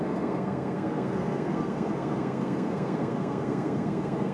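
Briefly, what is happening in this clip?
Semi truck cruising on the highway, heard from the cab: a steady drone of diesel engine and road noise with a constant low hum.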